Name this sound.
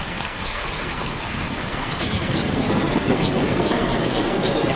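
wind noise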